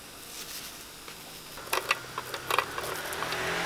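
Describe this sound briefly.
Toppings scraped and tipped out of plastic tubs with a wooden chopstick: light taps and clicks.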